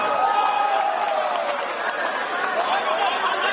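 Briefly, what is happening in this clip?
Spectators in a sports hall shouting and talking at once during a kickboxing bout, many voices overlapping.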